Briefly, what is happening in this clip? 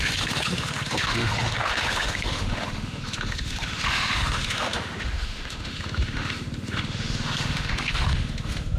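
Shallow water sloshing, trickling and splashing around legs wading through flooded mangrove mud, in irregular bursts, with a few sharp clicks from a hooked stick probing the mud.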